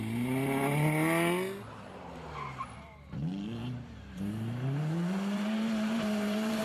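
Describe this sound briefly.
Several club competition cars driven hard one after another: engines revving high and dropping back over and over as they brake and shift gears. The tyres squeal at times. The sound changes abruptly now and then as one car gives way to the next.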